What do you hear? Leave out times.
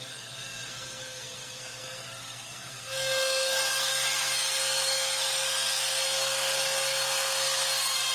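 A quieter steady hum.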